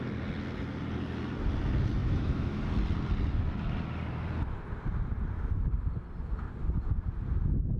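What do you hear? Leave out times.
Heavy diesel engines of BM-30 Smerch rocket launcher trucks running as they drive, with wind on the microphone.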